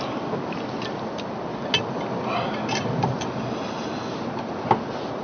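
A handful of light, scattered clinks and clicks of eating utensils against dishes at a meal, over a steady low hiss.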